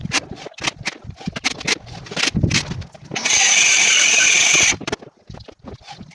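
Footsteps and scattered knocks of wood being handled, with a loud steady hiss lasting about a second and a half midway.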